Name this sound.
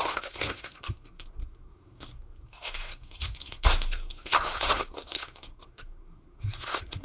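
foil wrapper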